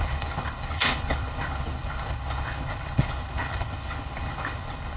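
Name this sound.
ticking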